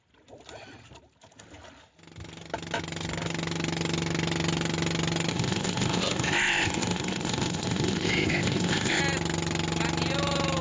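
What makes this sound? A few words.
boat engine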